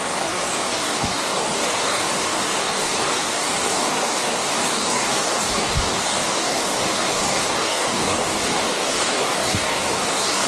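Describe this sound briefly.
Waterfall: water falling and rushing in a steady, unbroken hiss, with a few faint clicks over it.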